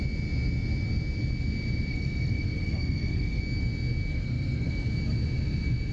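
Tupolev Tu-154M's three rear-mounted Soloviev D-30KU-154 turbofans running steadily, heard from inside the cabin: a deep rumble under a steady high whine.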